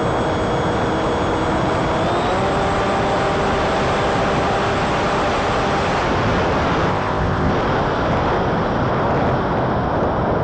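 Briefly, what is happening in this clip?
Brushless motor (Emax 2207, 1900 kV) spinning a 7x6 folding prop, heard from a camera aboard the flying wing: a steady whine that shifts up and down in pitch in steps several times with throttle changes. A strong, even rush of wind noise runs underneath it.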